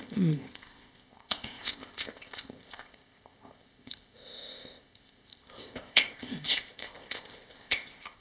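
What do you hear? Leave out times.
Close-miked eating of crab legs: shells cracking and snapping in a string of sharp clicks, with wet chewing and sucking between them.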